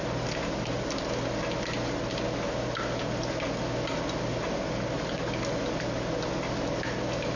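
Wire whisk beating a thick, pudding-like sauce in a stainless steel saucepan: faint, irregular clicks of the wires against the pan, over a steady low hum.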